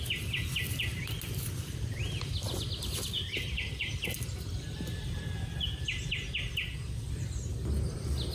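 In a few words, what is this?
bird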